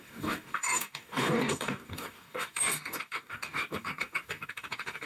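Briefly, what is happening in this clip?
Steel parts being handled and fitted together on a wooden workbench: a rod, washers, nuts and a bearing-fitted tube clink and knock against each other and the bench in irregular clusters.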